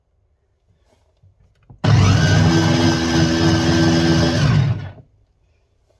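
Kenwood mini chopper's electric motor running for about three seconds as it blends a thick peanut-butter sauce, starting about one and a half seconds in and stopping abruptly; a steady whirr with a constant hum.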